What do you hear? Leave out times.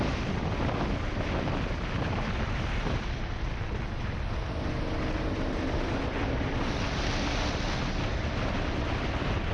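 Heavy wind buffeting on the microphone of a moving motorbike, with the bike's engine note faintly rising and falling underneath as it speeds up and eases off.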